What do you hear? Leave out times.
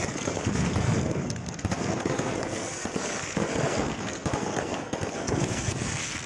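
Fireworks display: a continuous barrage of aerial shell bursts, bangs and crackling stars, with hardly a pause.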